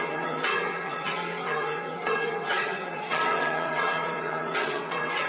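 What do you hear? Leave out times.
Church bells ringing continuously, many strokes overlapping.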